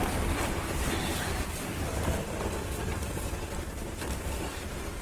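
Wind buffeting the microphone: a steady rushing noise, heaviest in the low end.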